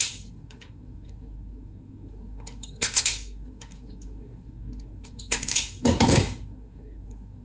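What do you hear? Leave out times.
Self-adjusting wire strippers snapping shut and springing open as they grip and strip the jacket off thin coax cable: a few faint clicks.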